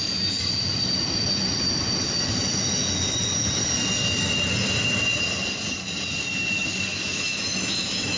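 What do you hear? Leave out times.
CSX double-stack intermodal train's well cars rolling past on a curve: a steady rumble of steel wheels on rail, with several high, thin wheel squeals that come and go as the flanges grind against the curved rail.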